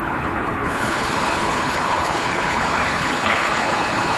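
Airbus A319 jet engines running: a steady rush with a thin whine.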